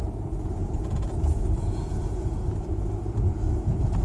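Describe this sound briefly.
Inside a moving car's cabin.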